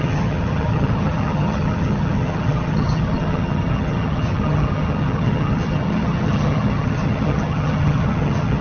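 A steady low mechanical rumble, like a fan or machine running, with a few faint clicks over it.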